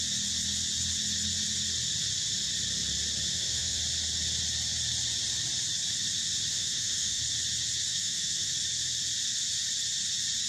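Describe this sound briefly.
Steady, high-pitched drone of a forest insect chorus, unbroken throughout.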